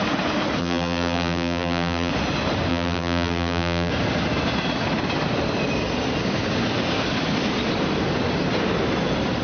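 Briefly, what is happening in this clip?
CSX freight train passing close by.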